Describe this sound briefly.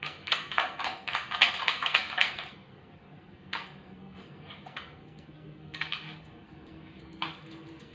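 Poodle nosing and eating from a plastic puzzle feeder: quick runs of clicking and clattering plastic.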